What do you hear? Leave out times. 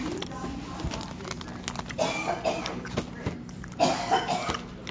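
Candy packaging and paper flyers rustling and crinkling as they are handled, in short crackly bursts with small clicks.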